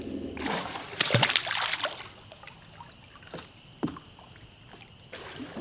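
A small fish thrown back into the river hits the water, a splash and sloshing peaking about a second in. Two sharp clicks follow about a second later.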